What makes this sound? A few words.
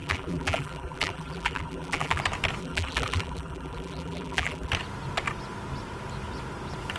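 keyboard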